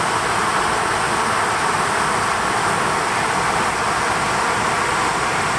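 Large waterfall in heavy flow: a steady, even rush of falling water.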